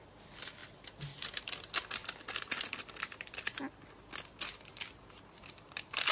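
A toy-brick blind packet being crinkled and torn open by hand: a dense, irregular run of sharp crackles and clicks.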